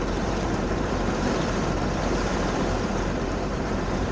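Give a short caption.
Heavy rain falling steadily in a thunderstorm.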